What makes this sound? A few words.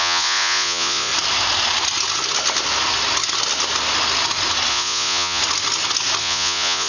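car engine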